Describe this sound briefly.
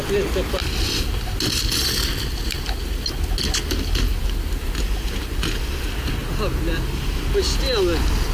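Bicycle tyres rolling and scraping over snow-dusted paving stones, with repeated short scrapes and knocks from the bike, over a steady low rumble of wind on the microphone.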